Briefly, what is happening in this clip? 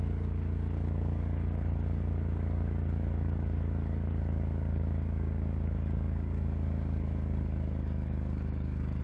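Ducati Scrambler 1100's air-cooled L-twin engine, fitted with a Termignoni exhaust, running steadily while the bike cruises.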